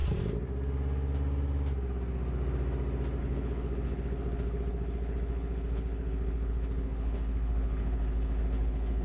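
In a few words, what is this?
car engine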